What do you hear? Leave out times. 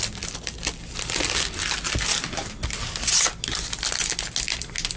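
Trading-card pack wrappers crinkling and tearing open, mixed with the light clicking of a stack of cards being handled and flipped through.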